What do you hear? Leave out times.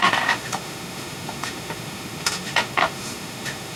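Craft scissors clinking and clicking as they are handled and put down.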